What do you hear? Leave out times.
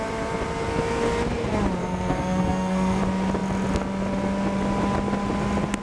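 Race Mazda MX-5's four-cylinder engine heard from inside the cabin, pulling hard on track. Its pitch climbs steadily and drops back sharply several times at gear changes.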